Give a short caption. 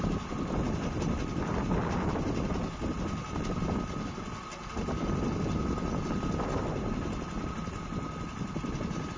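An engine running steadily.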